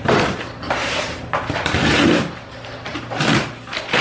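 Corrugated cardboard shipping box being opened: the packing tape is cut and the flaps are pulled back. About half a dozen sudden cardboard scrapes and rustles.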